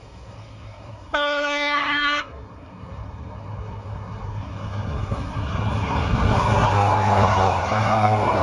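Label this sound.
train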